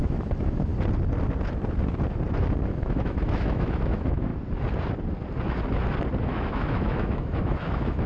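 Loud wind buffeting the microphone of a bicycle rider moving at speed, a dense, fluttering rush with no let-up.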